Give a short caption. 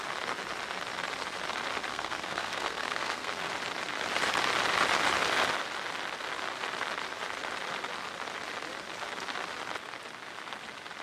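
Heavy rain pouring down steadily, an even hiss of falling water.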